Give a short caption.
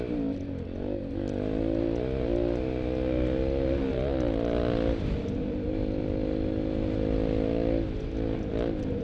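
Engine of a small off-road vehicle riding a dirt trail, its pitch rising and falling again and again as the throttle is opened and eased off.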